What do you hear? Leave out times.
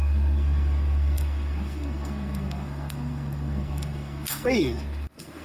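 Light metallic clicks as cartridges are loaded into the cylinder of a Smith & Wesson .357 Magnum revolver.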